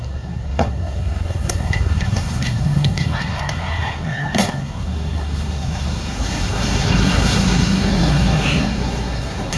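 A rooster crowing over a steady low engine rumble, with sharp clinks of a metal spoon against a ceramic mug about half a second in and again near the middle.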